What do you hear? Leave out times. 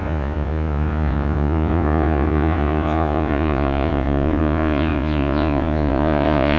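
An aircraft flying overhead.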